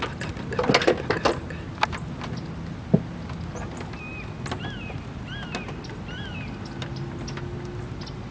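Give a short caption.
Rain falling, with individual drops ticking irregularly over a steady hiss.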